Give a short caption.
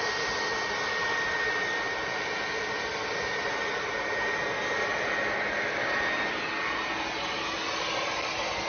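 Corded electric leaf blower running steadily, its nozzle held to an HVAC condenser coil to blow the rinse water out of the fins.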